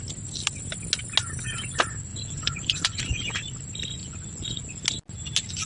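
Irregular crisp snaps and tearing clicks as leaf bases and sheaths are peeled and pulled off an Aglaonema stem cutting, with a steady high-pitched insect trill behind them.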